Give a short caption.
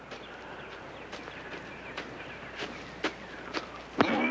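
Footsteps in orchard grass: light, scattered clicks and rustles as a man walks slowly.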